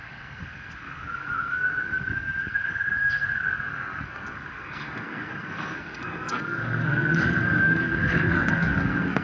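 An emergency vehicle's siren wailing, one slow up-and-down tone that climbs and falls about every five seconds. A low noise grows louder near the end.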